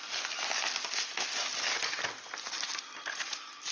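Padded paper mailer envelope crinkling and rustling with irregular crackles as it is handled and its contents are pulled out.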